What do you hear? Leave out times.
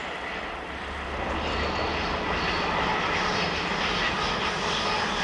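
A 2ES4K two-section electric locomotive running light, without a train: its low rumble grows as it approaches.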